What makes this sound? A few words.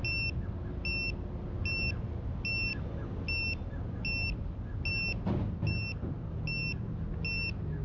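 drone buzzer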